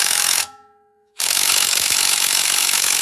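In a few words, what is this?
impact wrench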